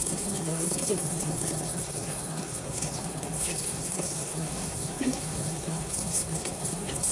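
Methi paratha frying in ghee on a tawa, sizzling steadily, with a few short scrapes and taps of a flat metal spatula pressing and lifting it.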